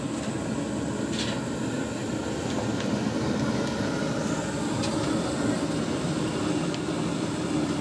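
Steady noise of a street-stall frying station, with large woks of oil deep-frying fish, and a few faint clinks of metal utensils.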